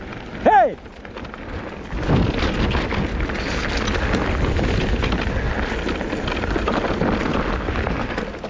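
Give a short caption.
Mountain bike riding fast down a dirt forest trail: tyre rumble over dirt and roots with wind buffeting the microphone, swelling and fading with speed, and the bike rattling with frequent clicks and knocks.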